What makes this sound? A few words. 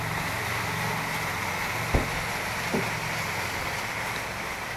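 ambient noise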